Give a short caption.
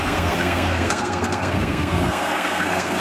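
Heavy diesel engines of Komatsu PC210 crawler excavators, the nearest one close by, running steadily as a loud, constant drone while they dig.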